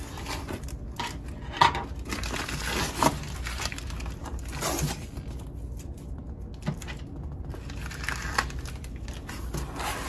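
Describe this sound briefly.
Cardboard record mailer being torn open by hand: irregular tearing, scraping and crinkling of cardboard and paper, in short uneven bursts.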